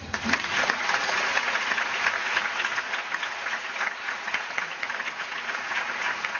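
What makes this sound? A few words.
applause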